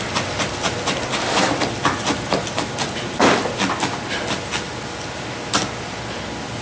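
Felting needle stabbing repeatedly through wool into a felting pad: faint soft ticks about four a second, with a sharper click about three and a half seconds in and another about five and a half seconds in, fading out over the last second or so.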